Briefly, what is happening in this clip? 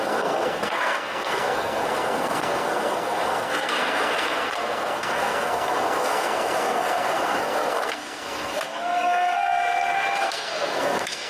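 Skateboard wheels rolling over concrete skatepark transitions in a steady rumble.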